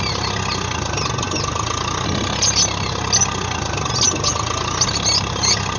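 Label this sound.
tractor engine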